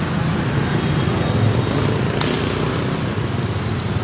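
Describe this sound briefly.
Street-stall ambience: a steady rumble of passing traffic, with a few short clinks of metal utensils against the woks.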